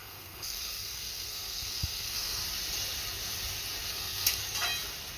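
Sliced onions sizzling as they fry in hot mustard oil in a metal kadai, a steady hiss that brightens a little under half a second in. A single sharp click of the spatula on the pan about four seconds in.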